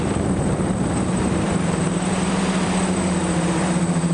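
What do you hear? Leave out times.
Electric motors and propellers of a small FPV radio-controlled aircraft, heard through its onboard camera. A steady buzzing hum shifts up and down in pitch as the throttle changes, under a thin constant high whine.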